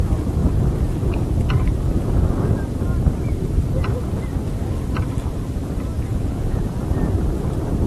Quilotoa Volcano, Ecuador - Caiaque na cratera do Quilotoa - Kayak in the crater of Quilotoa
Volta de caiaque na cratera do Vulcão Quilotoa, Equador.
Kayak back in the crater of Quilotoa Volcano, Ecuador.
Gravador Tascam DR-05.
Tascam recorder DR-05.
11 April 2019, ~13:00